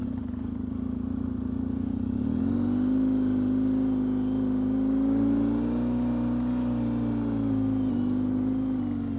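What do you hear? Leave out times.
Yamaha XTZ 750 Super Ténéré's parallel-twin engine running at low speed under a constantly shifting throttle, its pitch wavering up and down.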